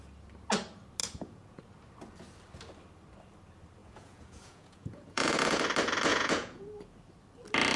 wood bathroom door creaks
recorded with Sony PCM-D50, Tascam DAP1 DAT with AT835 stereo mic, or Zoom H2